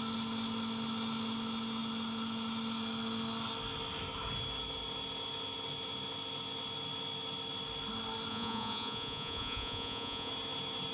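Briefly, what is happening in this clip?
Skyfire SVM1 CNC vertical machining centre milling a metal part with a carbide end mill under flood coolant: a steady spindle and cutting whine made of several held tones.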